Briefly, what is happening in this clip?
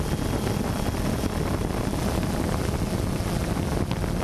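Camera drone's motors and propellers running, a steady hum whose pitch steps up slightly a couple of times as the motor speed changes, with wind on the microphone.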